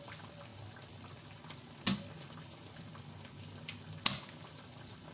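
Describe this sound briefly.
Pan of milkfish and eggplant in vinegar and oil cooking on the stove.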